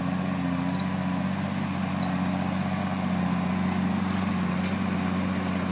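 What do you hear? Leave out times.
Deutz-Fahr tractor's diesel engine running steadily under load while pulling a disc cultivator, growing steadily louder as the tractor approaches.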